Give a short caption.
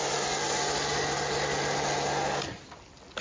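Pressure washer running steadily with a foam lance spraying snow foam onto a car: a constant motor hum under the hiss of the spray.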